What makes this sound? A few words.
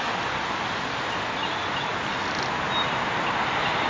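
background noise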